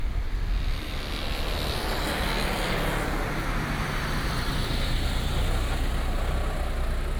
Nanshan Rd., Manzhou Township - Beside a mountain road
Bird cry, Traffic sound, Beside a mountain road